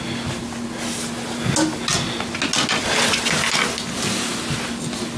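Handling noise from a metal tape measure held out along wooden kitchen cabinets: a few sharp clicks and knocks with some rustling, over a faint steady hum.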